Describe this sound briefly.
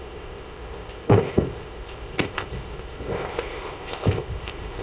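Scattered small clicks, taps and scrapes of a precision screwdriver and tweezers working on the encoder's wired circuit board and its metal screws.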